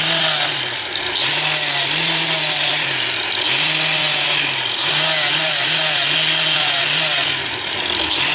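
Angle grinder with a sanding disc running steadily against a steel knife blade. The motor's pitch sags repeatedly as the disc is pressed on and recovers as it eases off, with a scratchy grinding hiss.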